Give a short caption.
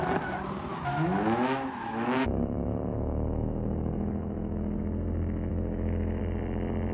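Drift cars sliding sideways, engines revving up and down hard with tyre squeal. The sound changes abruptly several times as the takes cut.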